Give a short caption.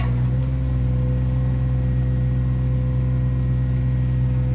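John Deere 26G mini excavator's diesel engine running steadily under a steady hydraulic whine as the boom and bucket are worked.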